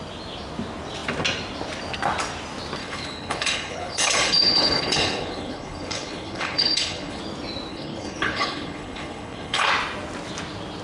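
Metal hand tools and steel parts clinking and clanking as they are handled and set down: a string of separate knocks, a few ringing briefly, with the loudest cluster about four to five seconds in.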